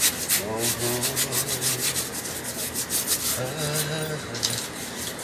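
A cloth rubbed quickly back and forth over a bicycle frame in even wiping strokes, about five a second, easing off briefly past the middle.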